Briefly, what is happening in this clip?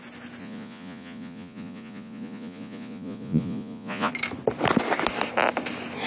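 Felt-tip marker strokes scratching over paper.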